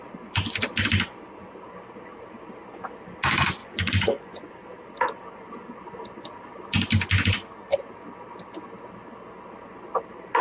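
Computer keyboard keystrokes in three short bursts of quick taps, with a few single clicks between and near the end.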